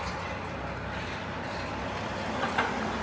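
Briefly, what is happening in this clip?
Steady city traffic noise, an even hum with no distinct events.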